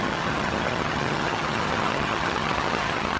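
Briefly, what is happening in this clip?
Steady rain falling, with scattered louder drops and taps. The hiss changes in tone abruptly a few times.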